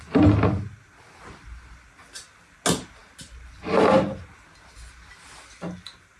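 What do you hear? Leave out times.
A few separate knocks and thuds as an aluminium cream whipper and a plastic measuring jug are handled and set down on a bar counter.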